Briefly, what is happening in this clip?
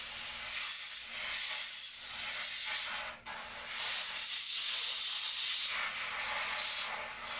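Airbrush spraying at 60 psi through a homemade screen-covered nozzle cap: compressed air hissing in bursts.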